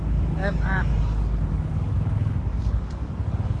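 Steady low rumble of motor traffic, with a brief spoken word about half a second in.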